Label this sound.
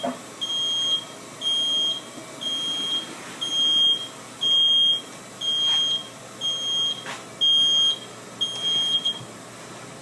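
timer alarm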